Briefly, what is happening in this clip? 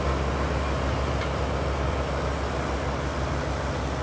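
Diesel engines of JCB backhoe loaders running steadily as the machines drive along the dirt embankment.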